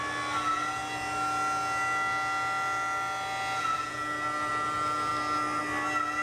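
CNC router spindle whining steadily as a small end mill cuts Renshape tooling board, with higher cutting tones that shift pitch a few times as the tool changes direction around the mold outline.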